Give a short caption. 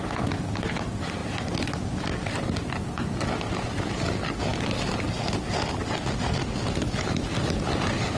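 N95 respirator mask being handled, crinkling and scratching in many short, irregular crackles.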